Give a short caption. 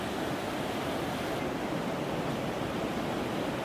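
Fast mountain stream rushing and splashing over fallen logs and rocks: a steady rush of whitewater.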